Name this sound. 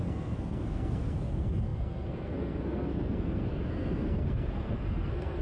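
waves and wind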